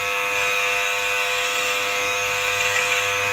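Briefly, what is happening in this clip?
Gillette Intimate electric trimmer, fitted with its body comb, running with a steady electric buzz as it is held against the chin and worked over a goatee.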